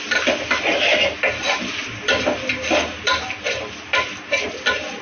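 Wooden spatula stirring vegetables and masala frying in oil in a pressure cooker, scraping and knocking against the pot in irregular strokes, a few a second, over a faint sizzle.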